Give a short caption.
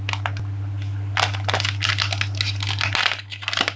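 Clear plastic packaging bags crinkling and rustling as they are handled, in irregular clusters of crackle, over a steady low hum.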